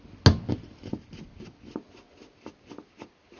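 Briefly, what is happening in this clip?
Screwdriver working small screws in a Tecumseh carburetor's throat.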